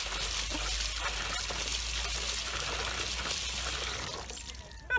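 Water pouring from a street water-pump spout and splashing into the basin and over a small dog sitting in it. The splashing stops about four and a half seconds in, and a brief high-pitched cry follows near the end.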